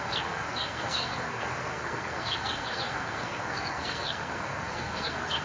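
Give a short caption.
Outdoor ambience.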